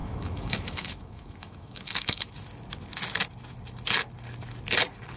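Tough Velcro closure on a survival cache belt being pulled apart in a series of short rips, roughly one a second.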